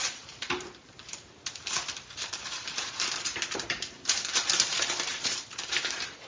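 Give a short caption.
Crafting materials being handled off-camera: irregular crinkling and rustling, as of sheets and packaging being sorted through by hand.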